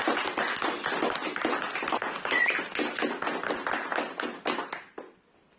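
Applause, a dense patter of many hands clapping that dies away about five seconds in.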